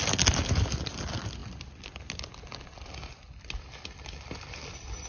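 Plastic packaging crinkling as it is handled, loudest for about a second near the start, then quieter rustling with a few light clicks.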